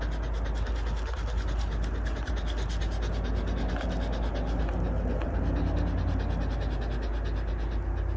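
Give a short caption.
Siberian husky panting in a quick, even rhythm, with a steady low hum underneath.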